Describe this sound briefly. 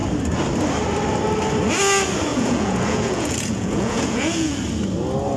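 A street full of motorcycle engines idling, with the revs of bikes rising and falling again and again over the steady rumble.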